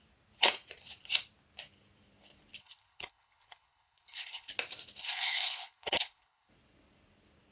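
Packaging being picked at and peeled off a small rolling pin: a few short crinkles and clicks, then a longer tearing, peeling sound about three and a half to five and a half seconds in.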